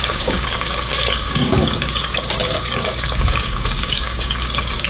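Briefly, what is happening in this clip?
Chopped celery sizzling in hot olive oil in a stainless steel stockpot, stirred with a wooden spoon.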